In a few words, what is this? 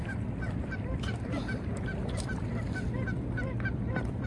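goose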